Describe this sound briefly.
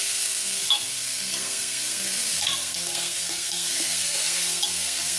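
Chillies, onion and garlic-ginger paste sizzling steadily in hot oil in a pan as the tempering for dal fry is stirred, with occasional sharp clicks and scrapes of the spoon against the pan.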